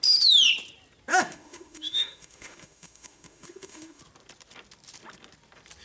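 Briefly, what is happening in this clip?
Grey francolin calling.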